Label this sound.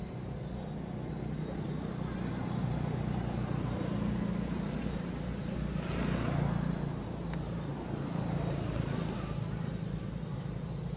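traffic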